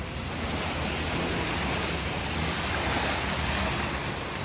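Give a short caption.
Small waves washing onto a sandy beach, with wind on the microphone and a steady low rumble underneath.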